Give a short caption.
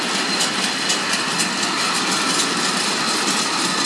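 Long freight train of covered wagons rolling past close by: a steady rumble and clatter of wheels over the rails, with a faint high squeal from the wheels.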